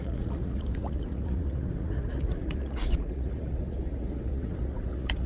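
Water lapping and sloshing against a boat's hull over a steady low rumble, with scattered faint ticks and one sharp click about five seconds in.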